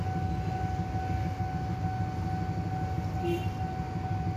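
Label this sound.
crossing alarm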